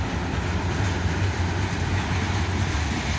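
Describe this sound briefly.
A train rolling past: the steady low rumble of rail cars on the track, with some clattering of wheels over the rails.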